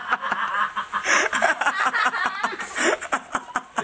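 A child snickering and giggling in quick, breathy bursts, trailing off near the end.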